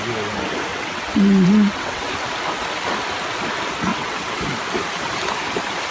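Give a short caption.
Shallow creek water running over rocks: a steady rushing.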